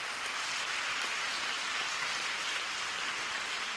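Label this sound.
audience applause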